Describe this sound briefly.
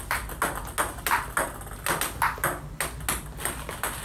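Table-tennis ball struck again and again with a long-pimpled, spongeless (OX) rubber bat on forehand attacks and flicks of no-spin balls, bouncing on the table between hits.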